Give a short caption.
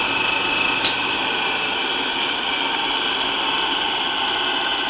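Brook 2 hp, 1400 RPM single-phase capacitor-start induction motor running unloaded at full speed, fed through a Danfoss starting-torque limiter set for maximum ramp-up time and maximum torque: a steady loud hum with a high whine.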